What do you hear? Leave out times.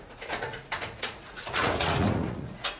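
Metal school locker being unlatched and pulled open: a few light clicks.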